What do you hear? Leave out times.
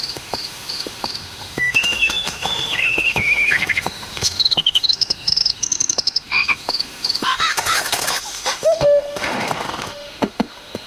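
A chorus of animal calls: rapid strings of high chirps like birdsong over lower, short calls that rise and fall in pitch, many overlapping.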